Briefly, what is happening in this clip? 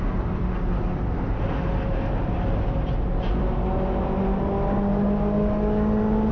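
Open-top Toyota MR2 Spyder driving at speed.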